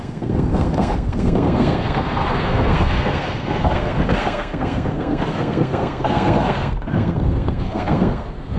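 Snowboard sliding and turning down a snow slope, its base and edges hissing through the snow in swells as it carves, with wind buffeting the microphone.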